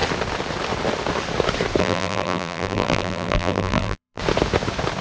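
Rain pattering steadily, and about three seconds in, three sharp light taps on an upturned metal camp cooker of just-cooked rice, tapped with a gloved hand. The sound drops out for a moment just after the taps.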